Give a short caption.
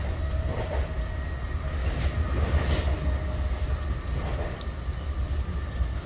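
Interior running noise of an NJ Transit Multilevel passenger coach in motion: a steady low rumble of wheels on rail with scattered clicks and knocks.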